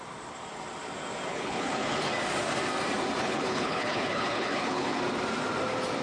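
ETR 610 electric high-speed train passing through a station: the rush of the approaching train swells over the first two seconds, then the steady noise of wheels on rails as the carriages go by, with faint steady whining tones and a brief hiss about two and a half seconds in.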